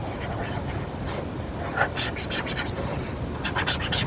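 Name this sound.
marker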